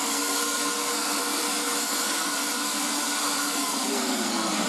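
VEVOR portable electric hoist/winch running forward, its motor and gears whining steadily as it reels in the wire rope. The whine's pitch sags between about three and a half and four and a half seconds in as the motor slows.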